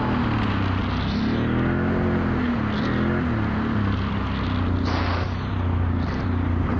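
Can-Am Outlander XT-P ATV's V-twin engine running at speed, its pitch rising and falling again and again as the throttle is opened and eased, over a steady rumble of tyres and wind on wet dirt. A brief rush of noise comes about five seconds in.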